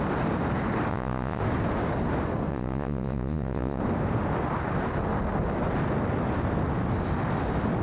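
Steady rush of wind on the microphone of a mountain bike descending fast, mixed with its tyres rolling over a loose gravel track.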